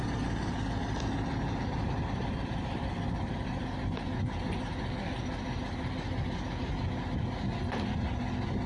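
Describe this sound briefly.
Diesel engine of a truck-mounted crane running steadily.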